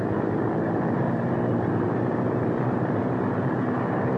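The four radial engines of a Boeing B-17 bomber running up to full military power while the brakes are still held for a short-field takeoff: a steady, heavy multi-engine drone.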